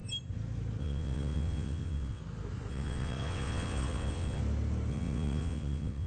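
Road traffic: motor vehicle engines running close by, with a heavy low rumble and a faint rise and fall in engine pitch.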